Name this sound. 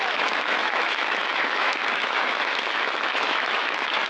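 audience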